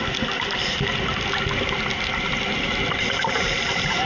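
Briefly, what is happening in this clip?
Scuba diver breathing through a regulator underwater.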